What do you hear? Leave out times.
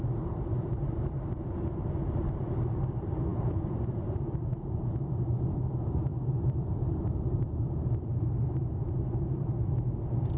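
Steady road noise inside a car's cabin at highway speed: tyres and engine droning low and even, with no change through the stretch.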